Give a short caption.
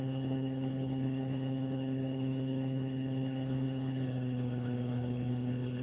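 Multiplex Mentor RC plane's motor and propeller droning steadily in flight, heard from on board, over a hiss of rushing air.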